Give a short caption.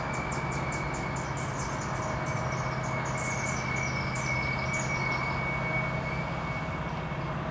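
EMD SD70ACe diesel locomotive leading a local freight, its engine a steady low rumble that grows gradually louder as the train approaches.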